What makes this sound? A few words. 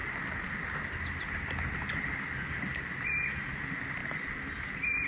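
birds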